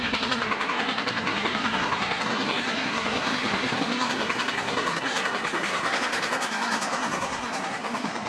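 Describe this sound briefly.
GWR Castle class 4-6-0 steam locomotive working hard up the grade as it approaches, growing steadily louder.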